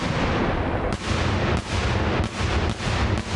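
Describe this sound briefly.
Daytime fireworks display: aerial shells bursting in a continuous rumble of reports.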